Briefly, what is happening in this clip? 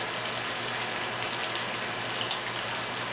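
Butter sizzling steadily in skillets as a rice-and-pasta mix is sautéed and chicken breast fries, with a few light clicks of the spatula against the pan over a steady low hum.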